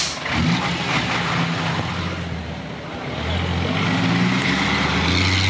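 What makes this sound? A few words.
truck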